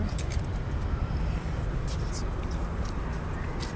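A steady low rumble of background noise, with a few faint clicks over it.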